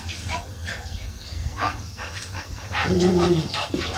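A dog gives one short, low call about three seconds in, among light scuffing and small taps.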